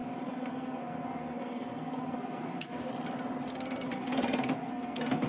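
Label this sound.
wood lathe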